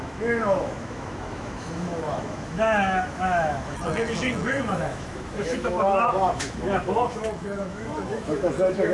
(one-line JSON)
{"title": "Carpiano (MI), Italy - Saturday morning on main street", "date": "2012-10-20 10:00:00", "description": "lazy autumn morning in the small village. People walking, Old men \"i vècc\" speaking dialect in front of the bar", "latitude": "45.34", "longitude": "9.27", "altitude": "91", "timezone": "Europe/Rome"}